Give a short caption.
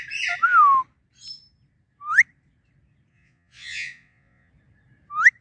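Indian ringneck and Alexandrine parakeets calling.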